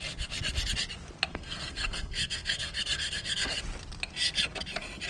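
Carbide hand scraper scraping old head-gasket material and rust off the cast-iron deck of a Duramax diesel block. It goes in quick, short strokes, in several runs with brief pauses between them.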